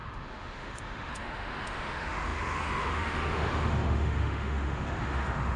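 A passing vehicle: a broad rushing noise with a low rumble that swells over about three seconds and then holds.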